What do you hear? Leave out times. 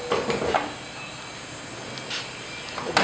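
Automatic wire-straightening, cutting and bending machine for scaffolding G pins running in steady cycles.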